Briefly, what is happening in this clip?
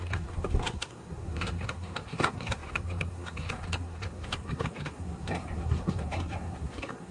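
Scattered clicks, clinks and knocks of hand work on a transmission under a lifted vehicle.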